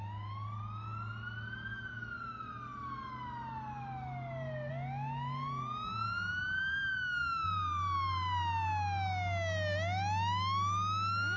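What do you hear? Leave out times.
Sirens of a 1968 Seagrave FWD fire truck.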